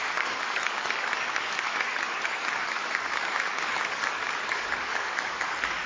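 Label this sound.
audience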